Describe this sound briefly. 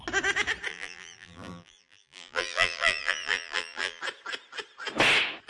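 A balloon bursting with a loud bang a moment in.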